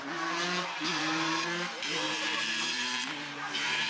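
Dirt bike engine revving hard, its pitch climbing, then holding steady, several times over as the bike is ridden along a track.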